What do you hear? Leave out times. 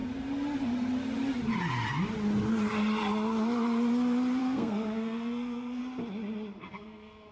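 Two rally cars in turn, each engine revving hard as it passes through a hairpin bend, the pitch dropping and climbing again with lifts and gear changes.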